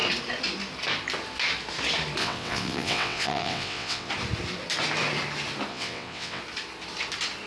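A dog and a cat playing on a hardwood floor: scattered clicks and scuffles of claws and paws on the boards, with a few short, low animal vocal sounds and one sharp knock a little past halfway.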